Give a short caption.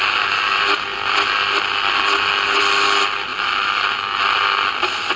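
Sanyo RP1270 AM pocket radio giving out hiss and static through its small speaker.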